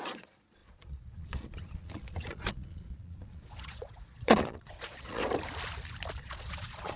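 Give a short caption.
Fillet knife cutting and scraping through a large black piranha on a plastic cooler lid, in short, irregular strokes.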